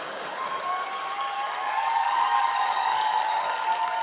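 Studio audience applauding and cheering after a sung punchline, a steady patter of clapping with a few drawn-out voices over it.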